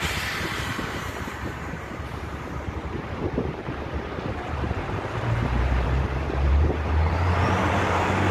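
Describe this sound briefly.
City street traffic.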